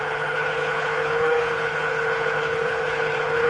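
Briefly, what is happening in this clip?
Multirotor drone's motors and propellers whirring steadily, picked up by the drone's own onboard camera, the pitch wavering slightly as it manoeuvres.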